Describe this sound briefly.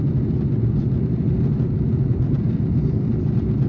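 Cabin noise inside an Airbus A330-300 in flight: a steady, deep rumble that stays even throughout.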